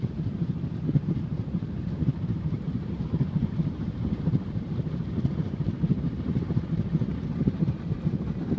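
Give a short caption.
Steady low rumble of a vehicle moving along, with wind buffeting the microphone.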